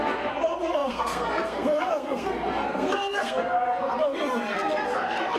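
Voices talking continuously, several people overlapping in chatter.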